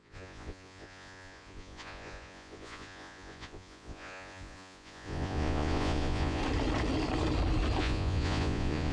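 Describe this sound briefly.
Canyon Grand Canyon AL SL 9.0 mountain bike rolling over a rough dirt forest trail: tyres rumbling and the bike rattling with many small clicks.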